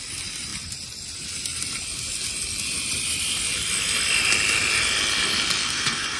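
N-gauge model of a Kotoden 1200 series two-car train, fitted with metal wheels and a motor, running along the track: a faint rolling rumble and motor hiss that grows louder as it approaches, loudest about four seconds in.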